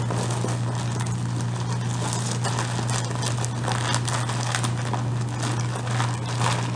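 Plastic bag crinkling in scattered crackles as it is handled and opened, over a steady low hum.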